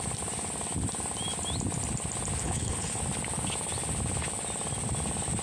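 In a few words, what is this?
wind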